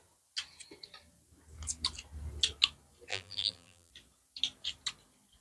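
Close-up eating sounds: chewing on roast duck, with scattered small wet clicks and smacks from the mouth and a soft low rumble in the middle.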